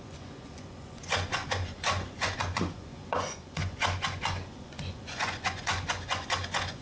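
Chef's knife chopping fresh herbs on a wooden cutting board: rapid sharp knocks of the blade on the board, starting about a second in, with a brief pause midway.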